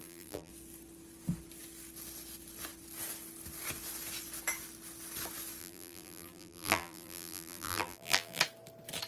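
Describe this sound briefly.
Kitchen knife chopping an onion on a plastic cutting board.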